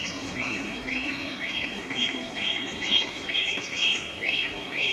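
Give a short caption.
A black stork pair calling as they greet each other at the nest.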